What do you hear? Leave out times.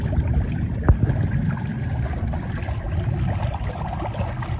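Steady trickle of water in a garden pond.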